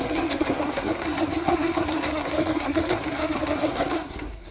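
Jaguar CD-2205MP computerized sewing machine stitching a decorative pattern at a slowed speed setting: a steady motor hum with rapid, even needle ticks, stopping about four seconds in as the pattern finishes.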